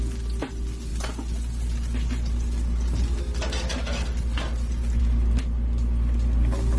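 Sizzling in a hot frying pan of steak juices, with a few sharp clanks of kitchenware and the oven door. Near the end, mushrooms and tomatoes are tipped into the pan and begin to sizzle.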